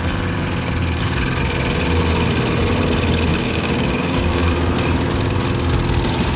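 Ventrac KC220 stump grinder running on its tractor, the engine and the spinning carbide-toothed 22-inch cutting rotor making a steady, even drone.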